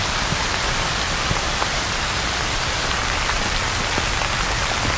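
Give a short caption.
Steady rain falling: an even hiss of drops.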